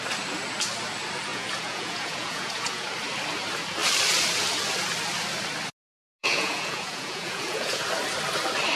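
Steady outdoor hiss. It swells into a louder rush about four seconds in and cuts out for a moment about six seconds in.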